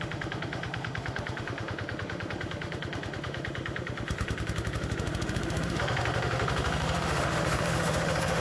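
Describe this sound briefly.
Kubota RD65 single-cylinder diesel engine on a two-wheel hand tractor running steadily under load as its rotary tiller blades churn through wet paddy mud, with a fast, even chugging.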